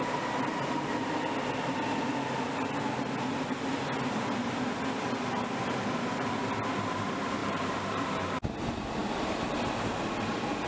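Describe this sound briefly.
Red DB S-Bahn electric trains running along the platform in an underground station: steady rail rumble under a whine of slowly gliding tones from the electric traction motors, echoing in the tunnel.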